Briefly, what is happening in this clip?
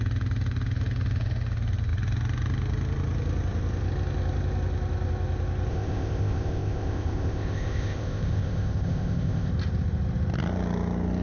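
Can-Am Outlander 1000 ATV's V-twin engine idling.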